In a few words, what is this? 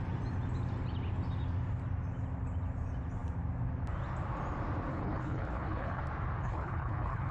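ambient noise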